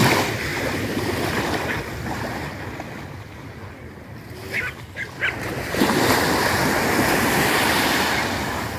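Small Black Sea waves breaking and washing up a sandy shore, the surf swelling again about five and a half seconds in. Three short high gull calls come just before the swell.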